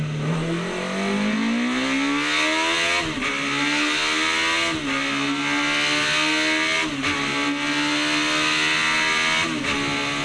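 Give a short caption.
Classic racing motorcycle engine heard from onboard at speed, held at high revs with brief dips in pitch at each gear change.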